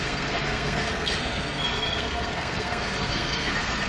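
Alstom Citadis tram of the Tours network rolling along a grassed track, a steady low rumble and hum with a faint short high tone about a second in.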